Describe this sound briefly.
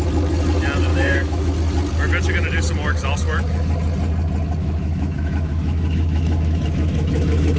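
Turbocharged 6.0 LS V8 idling steadily, its level even throughout.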